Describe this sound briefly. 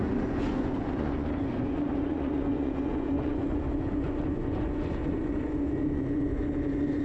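Motorcycle engine running steadily while riding downhill, its pitch drifting slowly up and down with speed, over road and wind noise.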